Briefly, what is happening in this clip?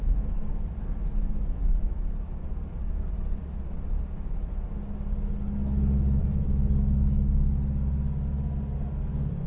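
Freshly rebuilt air-cooled flat-four engine of a 1973 VW T2 Devon camper van running on the move, a steady low engine note with road noise.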